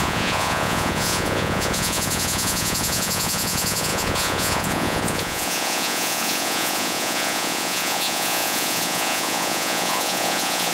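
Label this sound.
marker pen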